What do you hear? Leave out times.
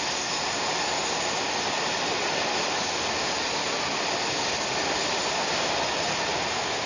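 Freight train of open-top wagons running through a station at speed.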